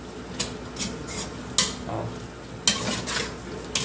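A utensil stirring pasta in sauce in an aluminium cooking pot, with irregular sharp clinks and scrapes against the metal pot.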